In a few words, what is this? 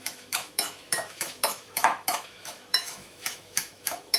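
bowl stirring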